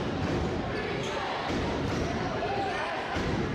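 A basketball being dribbled on a hardwood gym floor: a series of bounces that echo in the hall, over the murmur of voices in the gym.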